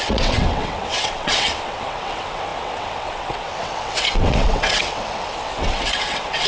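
Long-handled shovel digging into sandy soil: repeated short scraping crunches as the blade bites in, with two dull thuds, one near the start and one about four seconds later.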